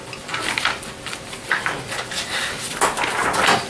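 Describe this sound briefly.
Handling noises in a small room: a few scattered light knocks and clicks over a faint steady hum.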